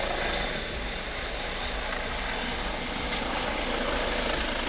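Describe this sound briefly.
Medical helicopter descending to land, its rotors and turbine engine making a loud, steady noise.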